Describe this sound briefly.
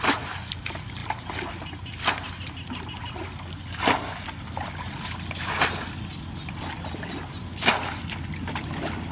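Muddy ditch water being bailed out with a plastic bucket.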